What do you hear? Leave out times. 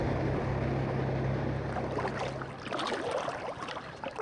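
Kayak paddling: water splashing and dripping off the paddle and against the hull in irregular sharp splashes.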